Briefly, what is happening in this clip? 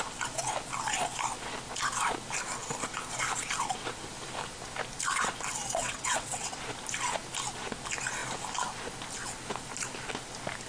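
A person biting and chewing powdery ice close to a lapel microphone, crunching.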